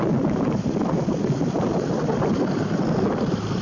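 Strong wind buffeting the microphone: a heavy, gusting rumble that fluctuates without break.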